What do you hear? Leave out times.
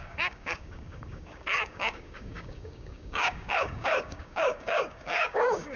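Doberman barking in quick runs of short, loud barks, stirred up by a helper waving a rag at it in bite training.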